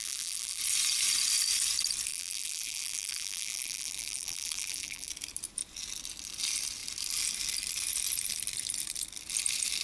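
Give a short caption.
Rainstick being slowly tilted: the soft, continuous rushing hiss of beads trickling down the tube, swelling and easing, with brief breaks where the stick is turned over.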